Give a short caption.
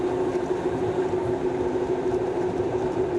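ALe 801/940 'Fanta' electric railcar running at steady speed, heard from on board: a steady motor hum over continuous wheel and track rumble.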